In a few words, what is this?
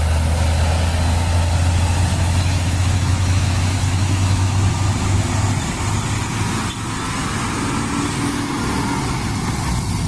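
truck engine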